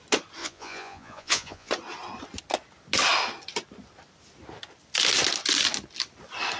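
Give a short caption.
Dry dead cedar branches snapping and cracking as they are broken off by hand for firewood. The snaps come sharp and at irregular intervals.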